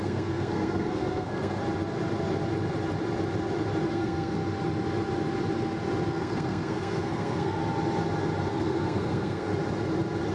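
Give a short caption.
Cabin noise of a Boeing 777-200 on final approach: the engines and rushing air make a steady roar, with faint engine whine tones that drift slightly in pitch.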